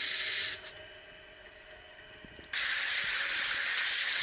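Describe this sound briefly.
Metal clicks and knocks as a Forstner bit is handled and fitted into a drill press chuck.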